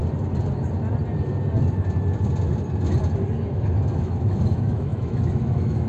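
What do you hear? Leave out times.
Inside a moving Volvo B9TL / ADL Enviro400 double-decker bus: the 9.4-litre six-cylinder diesel and road noise make a steady low hum.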